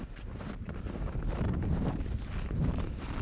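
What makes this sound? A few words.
snowmobile engine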